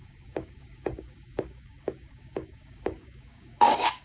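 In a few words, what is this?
ticking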